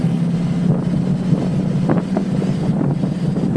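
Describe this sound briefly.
Motorcycle engine running steadily at low speed, heard from on the bike.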